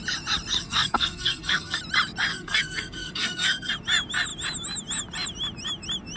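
Rapid, high-pitched chirping chatter, about six chirps a second, wavering in pitch and easing into a warbling trill near the end, played from the TikTok's soundtrack as a comic stand-in for a girlfriend's nonstop talking.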